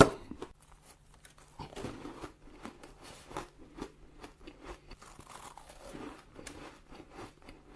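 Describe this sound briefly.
Close-miked biting and chewing of fluffy shaved ice: a run of crisp crunches and squeaky compressions.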